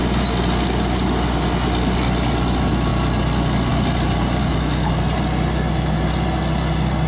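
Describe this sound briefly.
Diesel engine of a Caterpillar crawler bulldozer running steadily.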